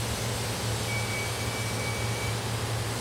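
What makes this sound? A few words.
train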